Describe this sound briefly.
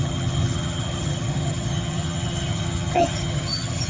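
Outdoor background of insects calling steadily over a low steady hum.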